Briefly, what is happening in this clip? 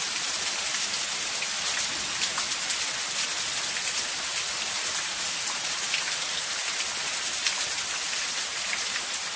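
Soft rain falling on zinc sheet roofing: a steady, even hiss of many drops, with scattered sharper taps of single drops.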